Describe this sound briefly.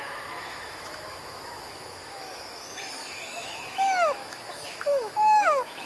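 Forest ambience with a steady high insect drone.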